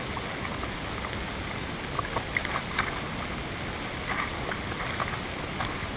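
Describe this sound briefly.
Mostly quiet, with faint scattered knocks, scrapes and splashes as a large pike is hauled up through an ice-fishing hole on a gaff hook and thrashes on the snow.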